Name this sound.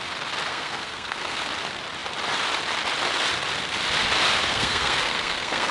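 rain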